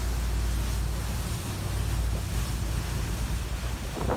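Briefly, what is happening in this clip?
Wind buffeting the microphone on the deck of a boat under way, with the rush of choppy water.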